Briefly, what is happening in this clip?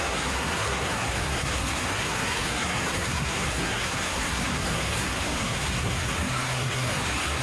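Fountain jets splashing steadily into a stone basin: a constant hiss of falling water.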